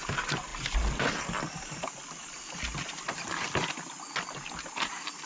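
Hands splashing and shifting stones in shallow stream water while groping for shrimp, with irregular sharp knocks and splashes over the steady trickle of the stream.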